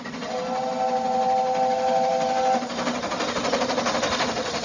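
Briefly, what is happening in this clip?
Narrow-gauge steam locomotives running with coaches.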